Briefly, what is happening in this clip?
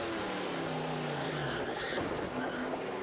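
Onboard sound of a NASCAR Pinty's Series stock car's V8 engine at racing speed.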